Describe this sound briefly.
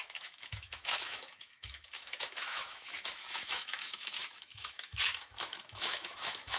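Wooden rolling pin pressing and rolling granola bar mixture flat in a parchment-lined metal baking pan: repeated crunching and paper-crinkling strokes, with a few low knocks.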